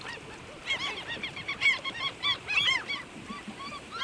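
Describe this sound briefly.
Large gulls calling around a breeding site: many short overlapping calls coming in clusters, mixed with a few thin, steady whistled notes.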